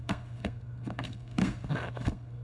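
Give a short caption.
Handling noise around a tape-sealed cardboard shipping box: a few light knocks and taps.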